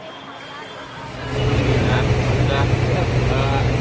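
A vehicle engine running steadily close by, a loud low drone that comes in suddenly after about a second, with several people talking over it.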